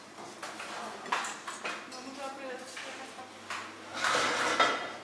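Plates and serving utensils clattering on a stainless-steel kitchen counter as platters are filled, with a few sharp clinks, the loudest cluster about four seconds in. Voices talk in the background.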